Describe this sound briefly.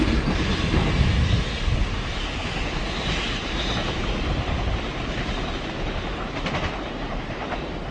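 Renfe Media Distancia electric multiple unit passing at speed, its wheels clattering over the rail joints.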